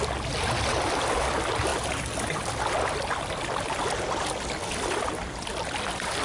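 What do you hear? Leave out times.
Small lake waves lapping against the shore.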